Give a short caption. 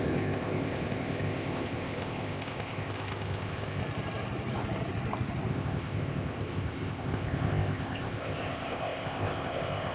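Motorcycle engine running steadily while riding, over a steady rush of road noise.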